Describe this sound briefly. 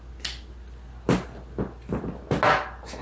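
Scattered clicks, taps and rustles of small makeup items being handled close to the microphone.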